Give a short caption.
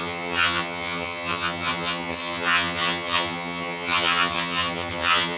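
A 3x3 Rubik's Cube being solved by hand.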